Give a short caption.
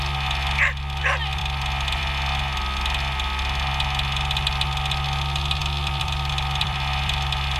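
Small two-stroke gas engine of a Losi 5ive-T 1/5-scale RC truck idling steadily.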